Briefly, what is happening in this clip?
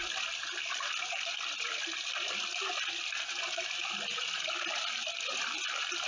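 Water splashing steadily down the tiers of a tiered garden fountain into its basins, a continuous even patter.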